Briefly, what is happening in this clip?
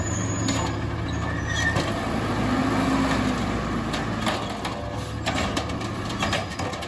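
Natural-gas Peterbilt automated side-loader garbage truck running with a deep steady drone. Its engine revs up and falls back several times, with short hisses of air.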